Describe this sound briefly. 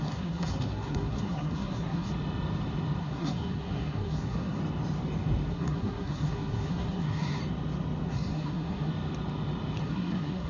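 Steady low hum of a vehicle running, heard from inside the cab, with a few soft clicks and a couple of light knocks.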